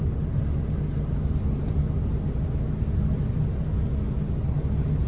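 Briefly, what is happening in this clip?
Steady low rumble of a TriMet MAX light rail train running along the track, heard from inside the car.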